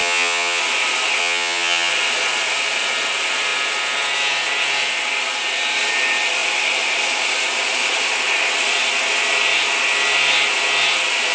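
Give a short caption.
Steady, even hiss of background noise with a faint low hum that comes and goes; no distinct events.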